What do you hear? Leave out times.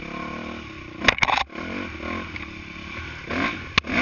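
Dirt bike engine running and revving up and down as it rides a bumpy dirt trail.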